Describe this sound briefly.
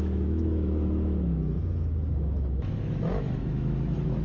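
Polaris RZR side-by-side engine running at low trail speed, heard from inside the open cab, its note rising and falling with the throttle.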